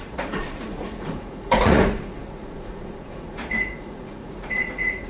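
Microwave oven door shut with a loud clunk, then keypad beeps as the cooking time is set: one beep, and about three quick beeps near the end.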